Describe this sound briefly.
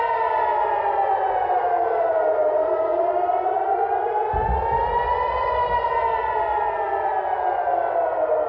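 Civil defence air-raid siren sounding a rocket alert, the warning to go to the shelter.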